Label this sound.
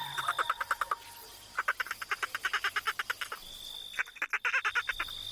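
frog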